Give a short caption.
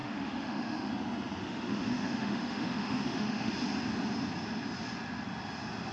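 Jet engines of a Malaysia Airlines twin-engine widebody airliner running at high power on the runway.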